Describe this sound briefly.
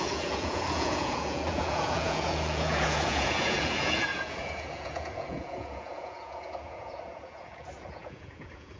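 Passenger train coaches rolling past close by, the wheels rumbling and clattering on the rails.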